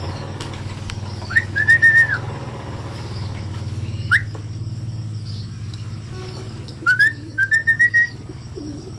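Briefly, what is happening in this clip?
Several short, high whistled calls, each a quick upward glide into a held note, loud and close, in a few separate groups over a steady low rumble.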